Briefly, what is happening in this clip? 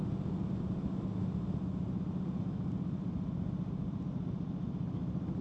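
Harley-Davidson Heritage Softail's V-twin engine running steadily at cruising speed, with the rush of riding wind, heard from the rider's seat.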